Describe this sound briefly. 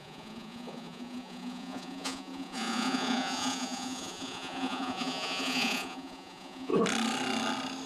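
Wood lathe spinning a small wooden snowman blank with a steady hum, while a gouge cuts the neck in several passes of scraping, hissing shaving noise.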